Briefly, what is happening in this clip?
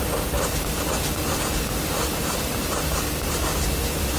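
Mechanical pencil scratching on sketchbook paper in many short, quick strokes while drawing fine line detail.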